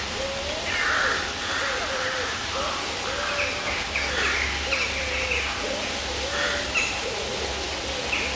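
Birds calling outdoors: a run of short, low curved notes repeating about every half second, with a few higher chirps, over a low steady background rumble.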